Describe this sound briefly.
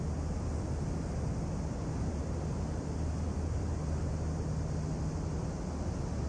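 Steady, loud rush of water from a FlowRider Wave Oz 360 surf machine, its fast sheet of water pumped up the padded slope into foam, with a low steady hum underneath.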